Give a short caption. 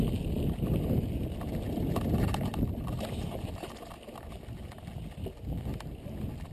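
Mountain bike riding a rough dirt and rock singletrack: tyres rolling and crunching over the trail, with irregular knocks and rattles from the bike over bumps and rocks.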